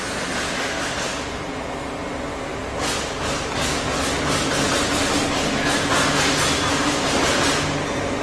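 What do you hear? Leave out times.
Running PSA nitrogen generator plant: the 55 kW Kaeser air compressors give a loud, steady drone with a constant hum, overlaid with rattling and several swells of rushing air.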